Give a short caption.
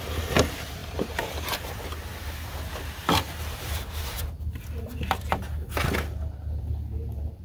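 Drained primary chaincase oil from a Harley M8 being poured from the drain pan into a marked measuring container.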